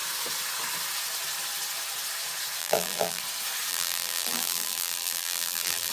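Chicken and potatoes sizzling in hot spiced masala in a non-stick kadai as they are tipped in and stirred with a wooden spatula, a steady frying hiss. Two sharp knocks come about two and a half seconds in.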